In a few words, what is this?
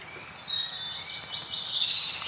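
bird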